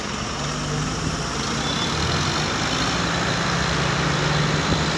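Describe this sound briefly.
Roadside noise of a vehicle engine running, with people's voices.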